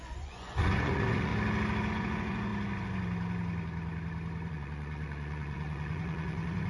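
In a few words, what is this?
car engine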